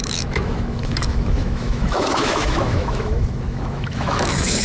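Water splashing around a fishing kayak: two louder rushes of splashing, one about two seconds in and one building near the end, with a few light clicks in the first second or so.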